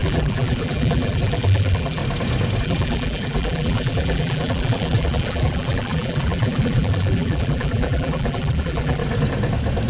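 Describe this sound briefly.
Reverchon spinning coaster car being hauled up the chain lift hill: the lift chain and drive run with a steady mechanical rumble and clatter.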